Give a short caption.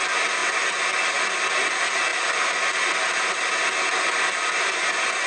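PSB-7 spirit box radio in reverse sweep through stereo speakers, giving a steady hiss of radio static.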